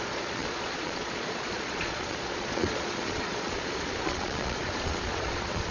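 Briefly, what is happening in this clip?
Rain-swollen stream water rushing steadily at a beaver dam.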